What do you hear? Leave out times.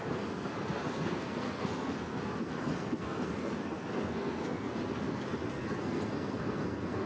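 Freight train of enclosed autorack cars rolling past close by: steel wheels on the rails make a steady, loud rumble throughout.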